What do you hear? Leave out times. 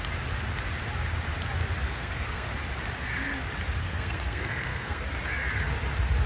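Steady hiss of water.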